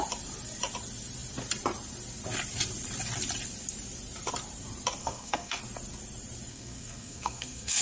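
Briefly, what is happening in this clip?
Hot oil sizzling and frying in an aluminium kadai.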